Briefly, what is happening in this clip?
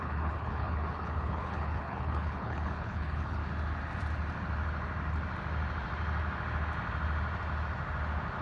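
Steady low drone of a vehicle driving slowly, engine hum and tyre noise running evenly without a break.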